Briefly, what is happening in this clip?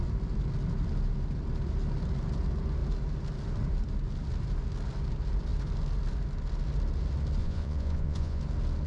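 Rain and tyre noise on a wet road, heard from inside a Suzuki Alto's cabin while driving, steady and loud throughout, with the car's small engine running underneath.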